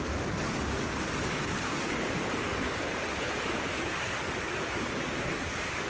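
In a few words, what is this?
ocean surf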